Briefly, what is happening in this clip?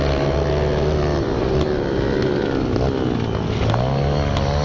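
Kawasaki KLX110 pit bike's small four-stroke single-cylinder engine running hard on a dirt track, its pitch climbing and falling again and again as the rider accelerates and shifts.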